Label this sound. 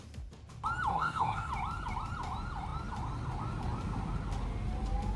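siren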